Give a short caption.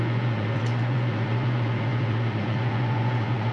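Metal lathe switched on in high gear: its motor and spindle gearing start suddenly and run at a steady, loud hum.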